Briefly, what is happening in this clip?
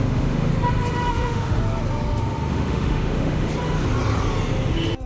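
Street traffic: car and motor scooter engines passing on the road, with a steady rumble of road noise.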